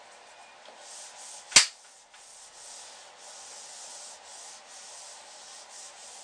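Whiteboard eraser wiping across the board in repeated back-and-forth strokes, a rubbing hiss at about two or three strokes a second. A single sharp knock comes about two seconds in.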